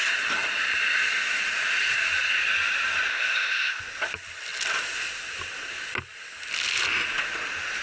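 Water from a fire hose spraying with a steady hissing rush, which weakens about four seconds in and comes back strongly near the end. Two sharp knocks come in the middle.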